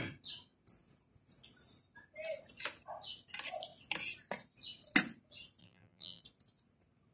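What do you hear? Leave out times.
A person eating with a spoon from a plate: irregular small clicks and scrapes of the spoon on the plate.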